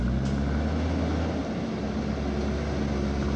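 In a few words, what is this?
backhoe loader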